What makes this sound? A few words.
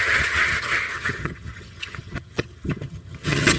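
audience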